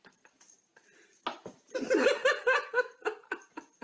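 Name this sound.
laughter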